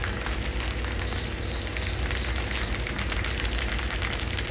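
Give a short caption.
Many small, quick scratching clicks from a pile of field rats scrabbling over each other on tiles and scattered rice husks, over a steady low hum.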